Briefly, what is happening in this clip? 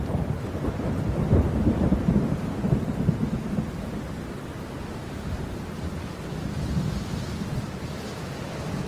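Heavy rain falling steadily, with thunder rumbling several times.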